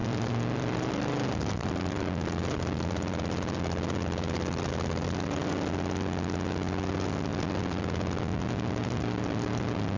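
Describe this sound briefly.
Racing jet boat's engine running hard at speed, loud and continuous, under a heavy rush of wind and water spray.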